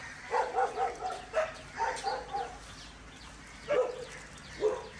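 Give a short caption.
Dog barking.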